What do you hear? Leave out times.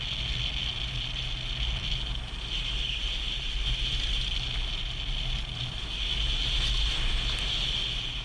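Mountain bike ridden fast downhill on a dirt and gravel trail, heard from a helmet-mounted camera: heavy wind rumble on the microphone and tyres rolling over the loose surface, with a high buzz that comes and goes and a few sharp clicks.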